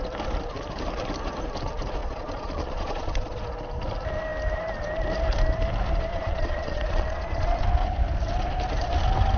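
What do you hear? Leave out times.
Sur-Ron Light Bee X electric dirt bike under way on a dirt trail: a faint electric motor whine over tyre and wind rumble.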